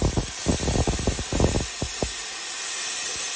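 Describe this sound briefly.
Plasma cutter with an AG60 torch cutting 5 mm steel plate.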